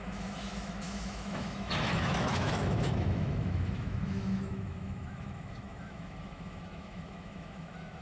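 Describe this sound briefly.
Diesel freight locomotives idling steadily.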